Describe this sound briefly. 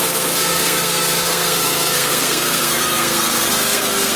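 Truck engine running steadily.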